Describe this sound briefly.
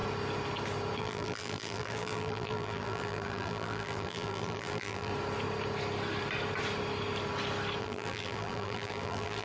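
Eating by hand.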